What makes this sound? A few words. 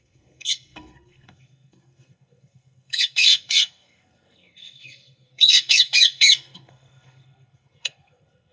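parakeet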